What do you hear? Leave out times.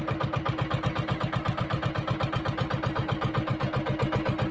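Outrigger boat's engine running steadily with a fast, even putter.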